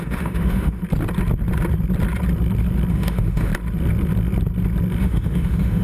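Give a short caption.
Mountain bike rolling fast over a rough trail: a steady, loud rumble of wind buffeting the microphone together with tyre noise, with a few brief dips.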